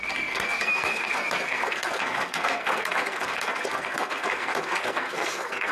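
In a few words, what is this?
applause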